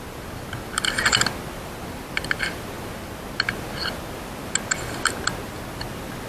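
Light mechanical clicks from a rifle's action being handled: a cluster about a second in, then short pairs of clicks several times after. The rifle was fired or worked without its magazine in.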